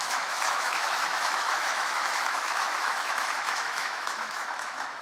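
Audience applauding: many people clapping at once, dying away near the end.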